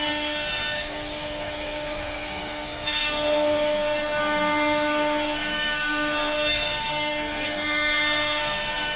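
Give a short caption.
CNC router spindle running with a steady whine as its bit carves circular rosette grooves into a solid wood panel, over a constant high hiss.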